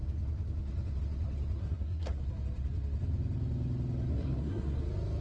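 Off-road vehicle engines idling with a steady low rumble, and a single sharp click a little before halfway. From about halfway, a second engine note comes in and rises slightly.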